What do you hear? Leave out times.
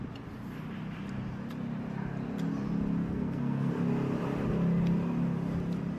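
A motor vehicle's engine passing close by.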